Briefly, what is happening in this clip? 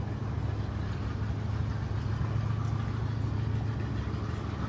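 Steady low hum of a large car carrier ship's engines as the vessel moves slowly past.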